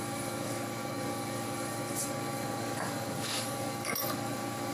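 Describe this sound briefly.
Metal clicks and clinks of a spanner on a CNC router's collet nut as the cutter is fitted and tightened in the spindle.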